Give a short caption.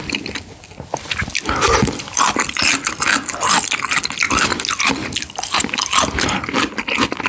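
Close-miked biting and chewing of sauced Korean fried chicken with a thin batter: a continuous run of irregular crunchy, wet clicks from mouth and coating.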